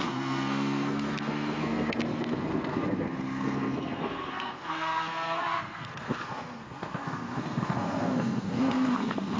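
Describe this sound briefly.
Rally cars passing one after another on a closed stage, engines revving up and down through gear changes.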